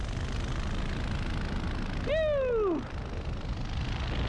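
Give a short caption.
Loud, steady wind rush buffeting a helmet camera's microphone during wingsuit flight and canopy descent.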